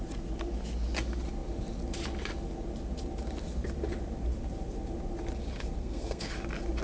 atmosphäre im reisebüro, nachmittags - tastaturklicken, papierrascheln, druckergeräusche
soundmap nrw: social ambiences/ listen to the people - in & outdoor nearfield recordings